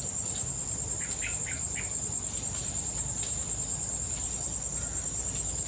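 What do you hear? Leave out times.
Steady, high-pitched insect chorus, one part of it pulsing.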